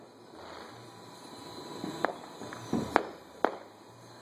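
Consumer fireworks and firecrackers going off nearby: about four sharp bangs in the second half, a little under half a second apart, the third the loudest, over a steady background.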